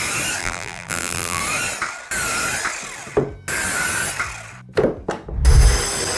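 WORX and WEN cordless mini circular saws cutting through a 4x4 block: a high motor whine over the noise of the blade in the wood, its pitch dipping and recovering under load. The sound comes in several stretches, each starting suddenly, with a few sharp clicks about four and a half seconds in before a steadier run.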